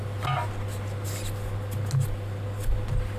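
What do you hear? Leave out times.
Hands pulling and spreading cards from a deck of illustrated cards on a tabletop: scattered soft clicks, taps and sliding scrapes, over a steady low hum.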